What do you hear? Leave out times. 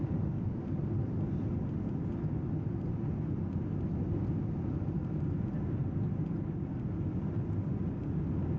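Steady low rumble of airflow and GE90 engines heard inside the cabin of a Boeing 777-200ER on final approach with flaps extended.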